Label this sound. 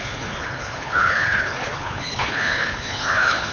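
crow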